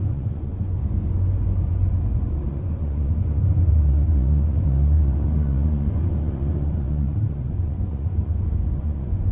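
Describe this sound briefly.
Mercedes-Benz Tourismo coach on the move, heard from inside the passenger cabin.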